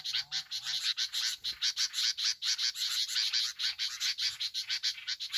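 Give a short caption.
Dense chorus of calling frogs: a continuous fast, rattling pulse of many overlapping callers.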